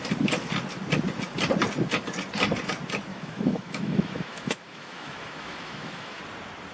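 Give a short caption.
Rapid clicking and crinkling of a plastic tarp and a trolley jack being handled and set in place on the ground, with dull knocks.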